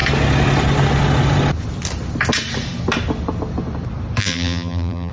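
A Mercedes sedan running and rolling slowly, with a single click. Then a quieter stretch with a string of irregular sharp knocks from the front wheel: a loose tire-pressure sensor tumbling inside the tire, the cause of the front-end rattle.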